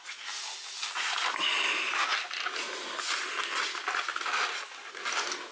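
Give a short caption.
Fold-out DVD box-set packaging being handled on a table: rustling, scraping and a few light knocks as it is folded and pushed but won't close.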